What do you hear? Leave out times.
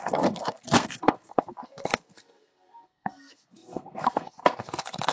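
Crinkling and crackling of a 2013 Topps Tier One trading-card pack's silver foil wrapper as it is handled and torn open.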